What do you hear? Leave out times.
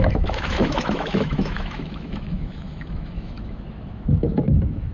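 Irregular knocks and bumps on a plastic fishing kayak.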